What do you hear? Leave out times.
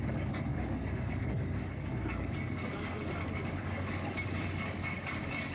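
Tracked hydraulic excavator's diesel engine running steadily as the machine works in shallow river water.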